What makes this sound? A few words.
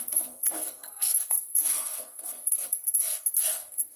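spatula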